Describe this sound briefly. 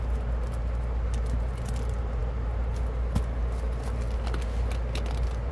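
Clear plastic sleeves and bubble-wrap packaging crinkling and rustling as magazines are handled, with a few sharper crackles, over the steady hiss of heavy rain.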